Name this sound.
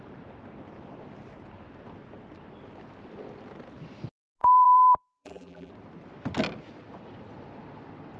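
censor bleep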